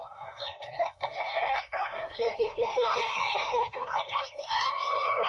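Several children's voices talking and calling out at once, overlapping, with some high voices sliding up and down in pitch.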